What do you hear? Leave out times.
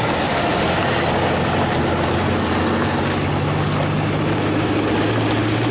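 Diesel train pulling away: the GM GT22 diesel locomotive's engine runs steadily.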